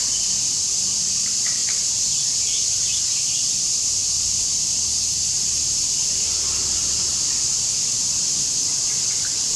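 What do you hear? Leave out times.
Steady, high-pitched chorus of insects buzzing.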